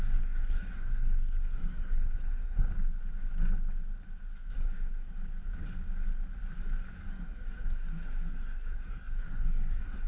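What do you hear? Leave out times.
Pickup truck driving along a dirt forest track towing an off-road camper trailer, heard from a camera mounted on the truck: a steady, loud low rumble of engine and road noise with a constant thin whine above it.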